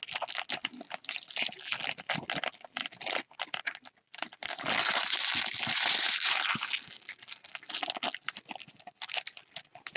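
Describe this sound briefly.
Foil football card pack wrappers crinkling and tearing in irregular bursts as packs are ripped open and handled by gloved hands.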